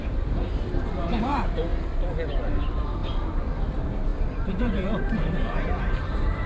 Penglai Park, Shanghai - playing cards
Very cold weather, Many people gathered in the square park, Group of a group of people gathered together playing cards, Binaural recording, Zoom H6+ Soundman OKM II